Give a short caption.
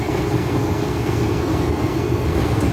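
Metro-Cammell DC electric multiple unit train heard from inside the car while running at speed. Its wheels and motors make a steady, unbroken rumble.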